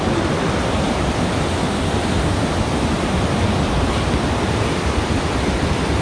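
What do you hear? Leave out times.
Steady rushing of a mountain river below a suspension bridge, a constant roar of water with no pauses.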